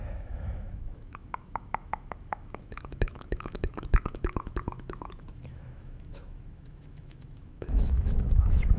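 Rapid close-up mouth clicks and plucking mouth sounds right at the microphone, a fast run of sharp clicks. About seven and a half seconds in, a loud low rush of air on the microphone sets in.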